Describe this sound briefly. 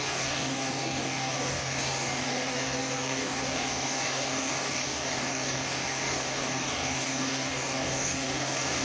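Food-processing machinery running steadily: a constant motor hum under a strong, even hiss.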